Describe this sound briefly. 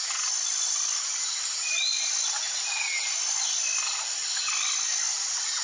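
Outdoor nature ambience of insects and birds.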